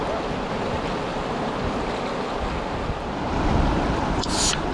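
Fast river water rushing steadily, with wind on the microphone. A few sharp clicks or knocks come near the end.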